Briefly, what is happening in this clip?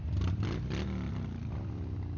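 A column of motorcycles, mostly Harley-Davidson V-twin cruisers and baggers, riding off one after another.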